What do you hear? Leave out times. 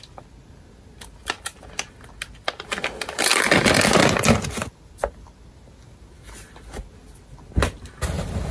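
Cotton-gloved hands handling a small glass whisky bottle: a stretch of rubbing and crackling.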